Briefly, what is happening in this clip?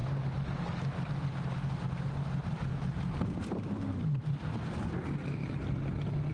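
Personal watercraft engine running at low speed over splashing water as the craft comes in and rides up onto a floating drive-on dock.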